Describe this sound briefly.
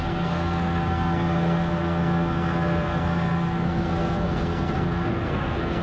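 Fishing boat's motor running steadily under way, with wind buffeting the microphone.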